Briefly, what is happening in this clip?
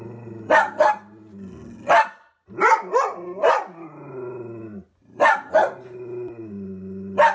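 A dog barking over and over, in quick runs of several barks, with longer, lower drawn-out sounds between some of the runs.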